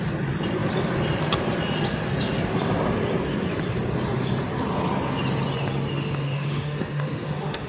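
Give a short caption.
Outdoor ambience.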